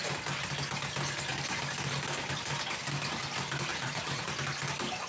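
Laptop keyboard being typed on: quick, irregular key clicks over a steady low hum.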